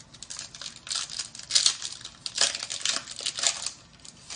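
Foil wrapper of a Panini Mosaic Fast Break basketball card pack crinkling and tearing as it is ripped open by hand: a run of sharp, irregular rustles from about one to four seconds in.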